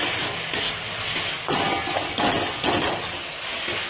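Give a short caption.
Chillies, garlic and soy sauce sizzling in a hot wok while a flat metal spatula stirs and scrapes, with frequent clinks of metal on metal.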